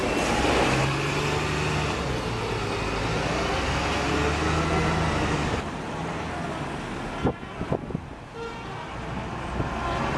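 City-street road traffic: vehicle engines droning steadily for about six seconds, then lighter traffic with a box van and a single-deck bus passing, and a few sharp knocks around two thirds of the way through.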